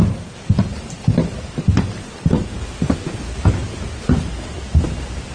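Footsteps at a steady walking pace, dull thumps just under two a second on a hard floor.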